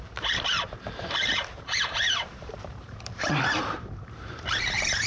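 Spinning reel's drag buzzing out in about five short spurts as a hooked small jack crevalle pulls line.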